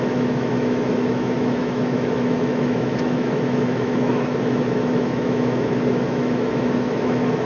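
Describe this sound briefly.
Steady cabin noise of an American Airlines MD-80 in its climb: the drone of the rear-mounted Pratt & Whitney JT8D turbofans with a steady low hum tone, over a hiss of airflow.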